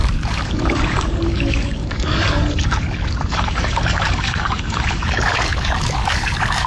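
Shallow muddy water sloshing with many small splashes and wet clicks, as feet wade through it and a hand squelches down into soft tidal mud.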